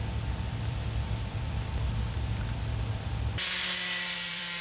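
A loud low rumbling machine, then an abrupt change about three and a half seconds in to a hissing power tool with a steady whine.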